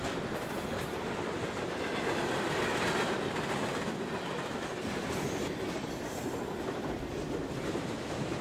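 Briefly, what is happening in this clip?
Freight train cars rolling past at speed.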